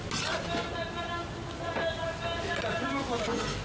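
Metal ladle and tongs clinking against a large steel pan of tteokbokki as the saucy rice cakes are scooped into a plastic takeout tray: about four sharp clinks, over a steady background hum.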